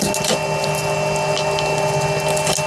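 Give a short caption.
Dry, papery garlic skin crackling in small irregular clicks as cloves are peeled by hand, over a steady low hum.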